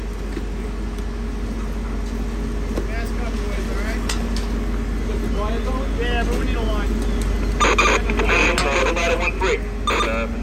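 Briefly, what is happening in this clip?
Indistinct voices of firefighters talking over a steady low rumble.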